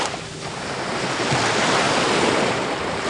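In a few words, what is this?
sea waves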